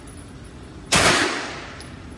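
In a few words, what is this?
carbine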